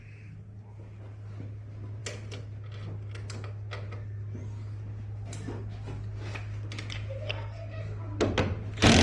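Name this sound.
power tool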